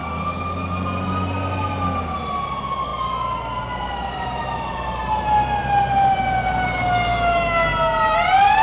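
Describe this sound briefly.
Several fire truck sirens wailing at once, their rising and falling tones overlapping out of step and growing steadily louder as the trucks approach.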